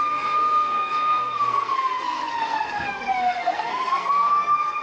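A siren wailing, its pitch rising, holding, then falling slowly before rising again near the end, in one long slow cycle of about five seconds.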